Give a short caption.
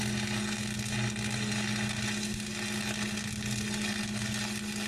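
Stick-welding arc with 7014 electrodes crackling and sizzling.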